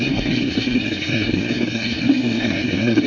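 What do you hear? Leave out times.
Rumble of a mountain bike rolling fast over a dirt singletrack with wind rushing over the action camera's microphone.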